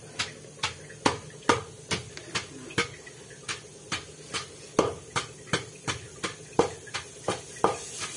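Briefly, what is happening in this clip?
Long wooden pestle pounding raw cucumber chutney in a stone mortar.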